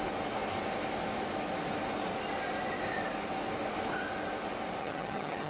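Gear-cutting machine running steadily as it cuts teeth into an MC cast nylon gear blank, shedding nylon chips: a constant mechanical drone with a steady whine.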